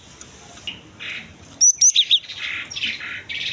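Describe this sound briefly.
Caged cinereous tit (gelatik batu) calling.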